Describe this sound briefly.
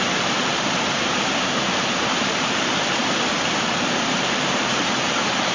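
Waterfall cascading over stepped rock ledges: a steady, even rush of falling and splashing water.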